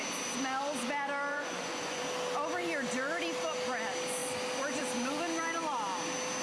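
Hoover Power Scrub Elite upright carpet cleaner running as it is pushed back and forth over carpet, its motor giving a steady whine over an even suction rush.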